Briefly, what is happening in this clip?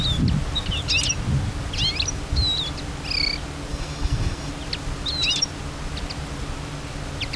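Small finches chirping and twittering in short, scattered calls: the caged decoy goldfinches and common linnet used to lure wild birds to a clap net.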